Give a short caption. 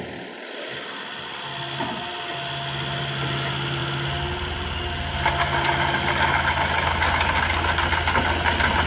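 Kubota KX080-4 midi excavator's four-cylinder diesel engine running, its load rising and falling as the hydraulics work the boom and bucket.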